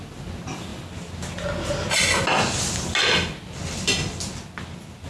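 Metal kitchen utensils clinking against dishes and a clay mortar: two louder clinks about two and three seconds in, then a few faint taps.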